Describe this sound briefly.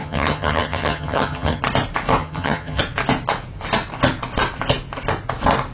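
A deck of tarot cards shuffled by hand.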